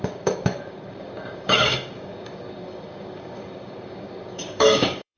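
A small steel bowl clinking and knocking as chopped dark chocolate is tipped out of it onto rolled dough, with a few light clicks early and two louder scrapes about one and a half and four and a half seconds in.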